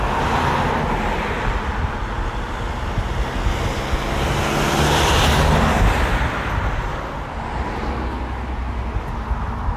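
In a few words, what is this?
traffic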